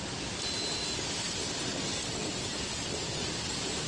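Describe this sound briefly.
Long Indian Railways freight train of covered wagons, two rakes coupled together, rolling steadily past: a continuous rumble and clatter of wheels over the rail joints.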